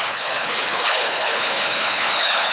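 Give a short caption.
Twin Pratt & Whitney PW535 turbofans of an Embraer Phenom 300 business jet at takeoff thrust as it climbs away.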